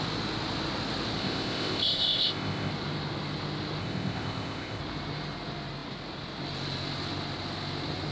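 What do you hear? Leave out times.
Motorcycle engine running steadily under wind and road noise while riding along a street.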